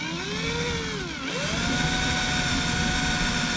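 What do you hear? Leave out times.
Cordless hand drill with a small twist bit boring a starter hole through a thin wooden blank. There is a short whine as the motor spins up and stops.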